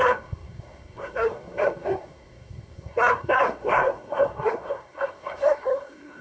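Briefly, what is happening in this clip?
Cats meowing.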